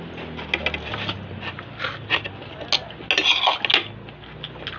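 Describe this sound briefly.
Someone eating a meal with the hands: scattered sharp clicks and clinks from plates and bowls, with chewing.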